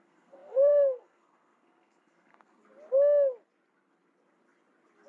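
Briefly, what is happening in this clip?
Cuckoo-dove calling.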